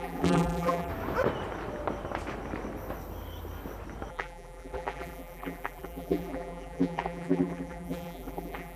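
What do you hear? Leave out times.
Fireworks and firecrackers going off at irregular intervals, sharp bangs of varying loudness.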